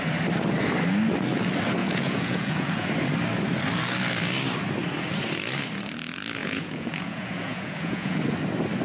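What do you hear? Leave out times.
Several MX2 motocross bikes racing round the track, their engines revving up and down in a continuous mixed drone.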